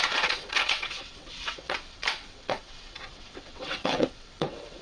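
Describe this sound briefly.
Handling noises from unpacking a cordless drill kit: a cardboard box and plastic battery pack and charger being picked up, moved and set down on a desk, giving scattered clicks, knocks and rustles.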